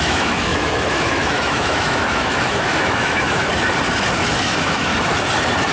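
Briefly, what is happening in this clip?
Pakistan Railways passenger coaches rushing past at speed close by, their wheels running over the rails.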